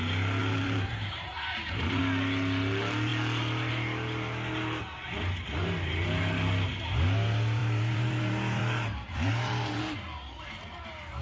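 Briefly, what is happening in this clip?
Monster truck engine revving hard in repeated surges, its pitch climbing and dropping with each burst of throttle.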